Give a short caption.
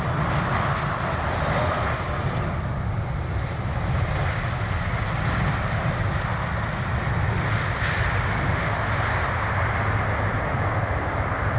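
Boeing 747 freighter's four jet engines running loudly as it touches down and rolls out along the runway, a steady rushing roar with a deep rumble underneath.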